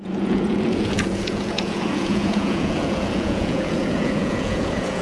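Mountain bike being ridden: a steady drone with a hum in it and wind on the microphone, with a few light rattling clicks.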